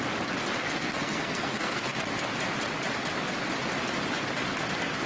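A large crowd applauding steadily, a dense clatter of many hands clapping.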